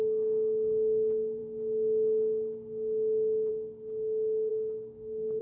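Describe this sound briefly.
Several singing bowls ringing together in long, sustained, pure tones.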